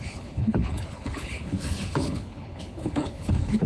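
Irregular hollow knocks and thumps of someone moving about and handling gear in a fiberglass sailboat cockpit, over a steady low rumble of wind on the microphone.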